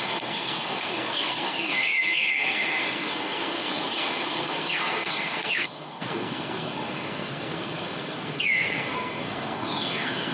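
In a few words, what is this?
bird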